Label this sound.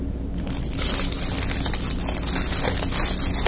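plastic bag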